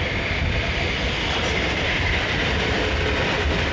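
Sangi Railway ED45 electric locomotive rolling slowly on the rails, a steady rumble that grows gradually louder as it approaches.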